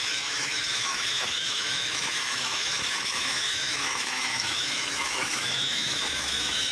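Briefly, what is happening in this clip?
Electric edger used as a string trimmer, running steadily as its spinning line cuts through tall dry grass.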